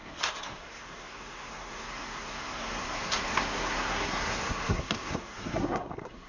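A motor vehicle's engine passing on the road below, growing steadily louder over about four seconds and then falling away, with a knock about half a second in. Near the end come a few short scraping strokes of work on the stone.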